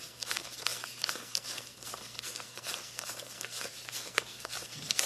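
Five-dollar bills being counted by hand: soft crisp paper flicks and rustles about two a second as the notes are peeled off one by one, with a longer, louder rustle of the stack about four and a half seconds in.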